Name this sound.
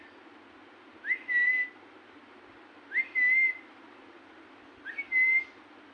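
whistling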